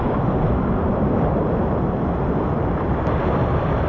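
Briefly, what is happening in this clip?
Waterfall in heavy flow after rain: a loud, steady rush of falling water.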